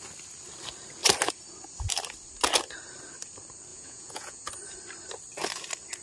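Steady high-pitched insect drone, with a few short knocks and rustles as durian fruits are set into a woven basket on dry leaf litter. The loudest knocks come a little after one second and near three seconds in.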